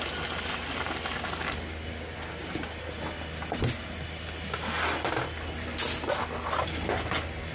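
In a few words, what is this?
aluminium foil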